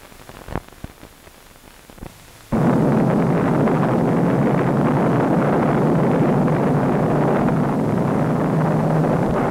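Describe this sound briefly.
The blast of a nuclear explosion on an old film soundtrack.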